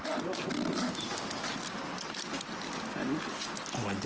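A few short clicks and scrapes of gloved hands and instruments working on a body on a dissection table, most of them in the first second and a half, over steady room noise, with a brief muffled voice about a second in.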